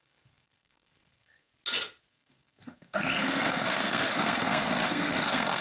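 Electric hand mixer switched on about three seconds in, its beaters running steadily through whipped cream with banana puree in a glass bowl. A short knock comes about one and a half seconds in, before the mixer starts.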